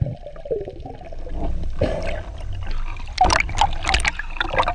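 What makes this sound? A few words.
water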